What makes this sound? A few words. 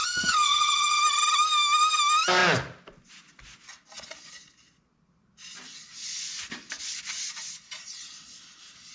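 orbital sander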